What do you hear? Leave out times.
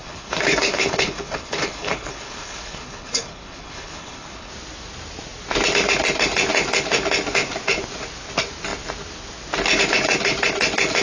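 Small vacuum (flame-licker) model engine running with a rapid metallic clicking: three short spells that start suddenly and die away.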